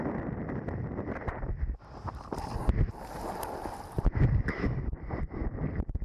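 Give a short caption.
Wind buffeting an action camera's microphone in uneven gusts, mixed with water rushing and splashing as a kiteboard cuts through choppy sea.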